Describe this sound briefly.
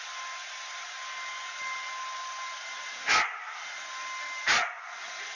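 Hair dryer running steadily, an airy hiss with a constant high whine.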